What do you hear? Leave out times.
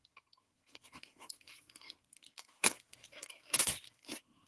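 Toy packaging being opened by hand: plastic wrap and cardboard crinkling and tearing.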